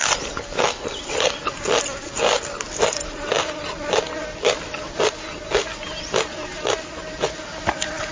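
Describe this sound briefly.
Close-up crunching and chewing of raw green vegetables.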